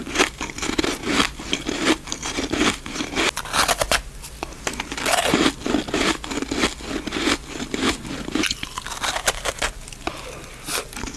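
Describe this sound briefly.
Crunching and chewing of a snowball of refrozen powdery ice, frozen dry and powdery inside: rapid crisp crunches, bite after bite, with a few short pauses.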